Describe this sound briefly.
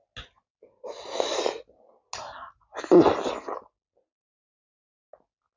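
Close-miked eating sounds from someone eating amala and egusi soup by hand: several loud, wet sucking and breathy mouth bursts as food and fingers go to the mouth.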